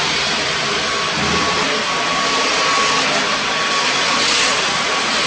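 Dyson cordless stick vacuum cleaner running steadily as it is pushed across the floor: a constant rush of air with a thin steady whine over it.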